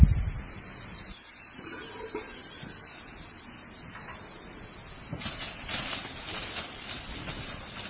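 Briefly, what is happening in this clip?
Wet concrete mix being worked by hand.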